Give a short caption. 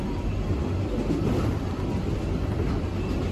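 Kawasaki R142A subway train standing at the platform with its doors closed: a steady low hum and rumble from the stationary cars.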